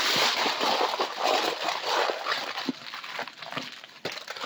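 Aluminium foil crinkling and crackling as it is folded and crimped into a packet around a potato. It is loudest for the first couple of seconds and then goes on more softly.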